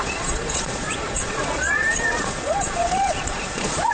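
Dry mustard stems being pulled and gathered by hand, making light, scattered crackling clicks, with faint voices calling in the distance.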